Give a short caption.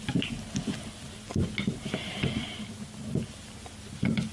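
Small flat-blade screwdriver clicking and scraping against a plastic water softener injector block as the injector throat is unscrewed: scattered light clicks and taps.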